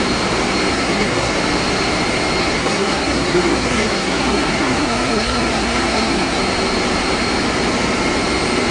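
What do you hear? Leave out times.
Steady drone of running machinery in an air-conditioning plant, with a thin high whine held throughout.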